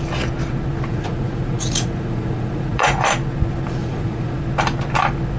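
Light clicks and taps of small tools and laptop parts being handled, three quick pairs with the loudest in the middle, over a low steady hum.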